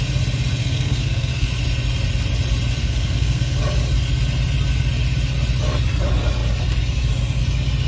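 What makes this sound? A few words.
torch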